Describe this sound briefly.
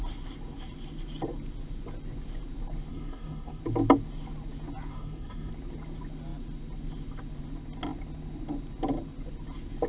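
Steady low hum of a fishing boat on the water, with scattered knocks and clunks on the deck.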